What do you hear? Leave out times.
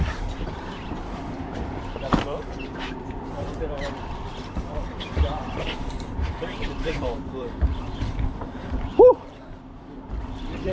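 Scattered voices on deck over a steady low hum from the boat's machinery, with low thumps on the microphone.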